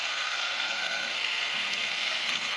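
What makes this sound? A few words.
reciprocating saw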